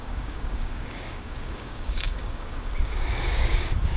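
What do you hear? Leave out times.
A steady low rumble, like wind on the microphone.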